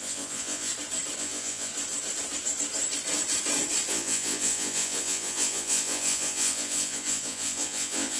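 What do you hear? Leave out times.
Rusty steel pinch weld of a Toyota Land Cruiser's tailgate window opening being scrubbed by hand with an abrasive, in rapid back-and-forth scratchy strokes to take pitted rust down toward bare metal.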